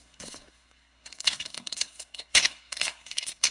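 Small hard items clicking and rattling in an open box as it is rummaged through for a pin, a quick irregular run of sharp clicks starting about a second in.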